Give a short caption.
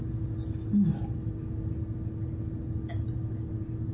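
Steady low electrical hum of a quiet room.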